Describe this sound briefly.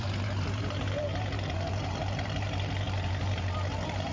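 Dodge Charger V8 idling steadily.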